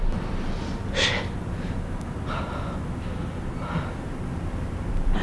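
A person breathing hard: four sharp, hissy breaths about a second and a half apart, the first the loudest.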